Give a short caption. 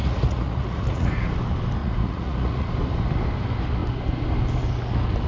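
Steady wind rushing over the microphone of a moving motorbike, with the bike's low engine drone underneath.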